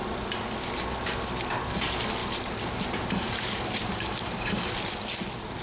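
Hands kneading raw ground pork in a bowl, a faint, irregular squishing.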